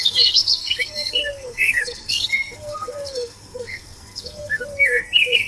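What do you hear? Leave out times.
Mixed birdsong: small birds chirping and tweeting, over a low call repeated in short groups of two or three notes, about five groups in all.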